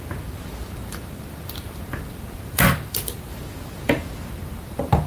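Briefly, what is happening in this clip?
Plastic K'Nex rods and connectors clicking as they are handled and snapped together: a handful of sharp clicks.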